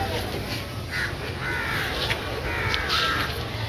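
A bird giving several harsh calls, from about a second in until shortly after three seconds, over a steady low hum.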